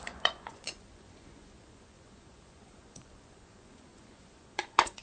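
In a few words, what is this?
kitchenware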